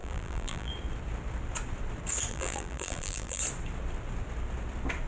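Eating boiled blue crab by hand: short sharp cracks and clicks of shell being broken and picked, along with mouth sounds, bunched together about two to three seconds in.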